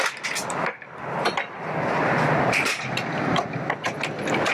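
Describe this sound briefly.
Asbestos siding shingles being pried off a house wall and shattering as they hit the ground: an irregular string of sharp cracks and clatters over steady background noise.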